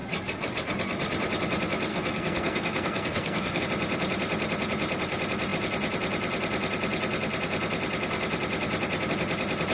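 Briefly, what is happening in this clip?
Brother PR1050X ten-needle embroidery machine stitching lettering.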